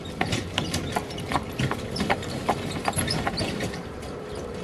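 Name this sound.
horse hooves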